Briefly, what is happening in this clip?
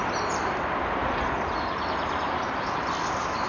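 Steady rumble of an approaching SBB Cargo International Siemens Vectron electric locomotive.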